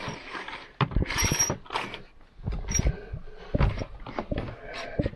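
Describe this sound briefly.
Curtain hooks being clicked into a ceiling curtain rail and slid along the track: a run of small clicks and rattles, with the curtain fabric rustling in several bursts.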